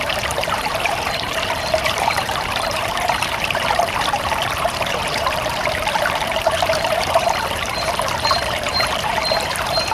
Berlin Buch, Lietzengraben / Graben 30 Hobrechtsfelde - water flow
sound of water flow near confluence of Graben 30 and Liezengraben ditches
(Tascam DR-100 MK3)
Deutschland, 17 April